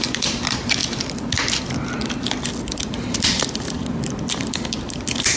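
Clear plastic blister pack crinkling and crackling as fingers flex and pry at it to free a microSD card, in irregular sharp clicks.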